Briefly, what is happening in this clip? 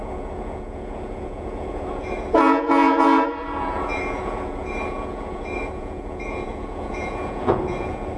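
EMD GP-9 diesel locomotive's 16-cylinder two-stroke engine idling.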